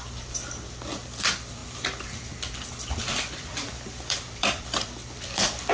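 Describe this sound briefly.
Hands picking at and scratching the packing tape on a cardboard carton.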